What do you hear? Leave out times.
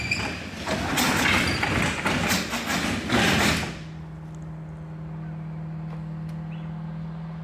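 A series of sharp knocks and clanks.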